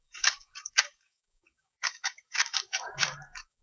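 Stickerless 3x3 speed cube being turned fast during a solve: quick runs of sharp plastic clicks as the layers snap round, with a pause of about a second before a longer run of turns.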